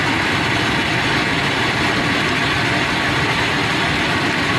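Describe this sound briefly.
Steady low background hum and hiss, engine-like.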